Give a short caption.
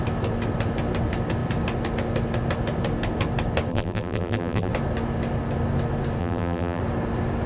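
A steady machine hum with a fast, regular ticking over it.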